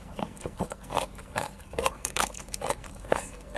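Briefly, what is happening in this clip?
Close-miked eating: irregular crunching and chewing of green-papaya som tam with raw rice-field crabs and fresh vegetables.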